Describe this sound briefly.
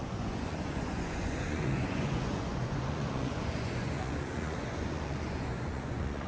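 City street traffic.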